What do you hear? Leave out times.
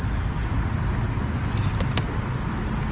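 Steady low outdoor rumble on the water.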